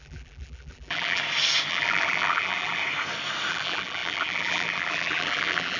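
A rag wiping a metal plate faintly, then about a second in a vacuum cleaner comes on with a loud, steady rush of air as its hose nozzle sucks debris out of the saildrive housing.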